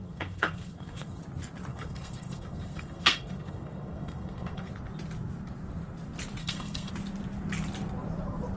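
Irregular light clicks and taps, with a sharper tap about three seconds in, over a low steady hum.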